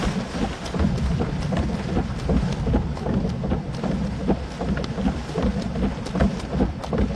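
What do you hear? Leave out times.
Gusty wind buffeting the microphone, with rain falling, in a steady, fluttering rush of noise.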